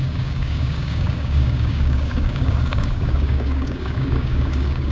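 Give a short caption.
Steady low rumble of wind buffeting the microphone and bicycle tyres rolling over a dirt trail, heard from a camera on a rider, with a few brief clicks and rattles from the bike.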